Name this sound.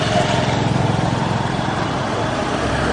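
vehicle engine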